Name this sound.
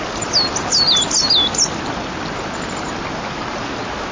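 songbird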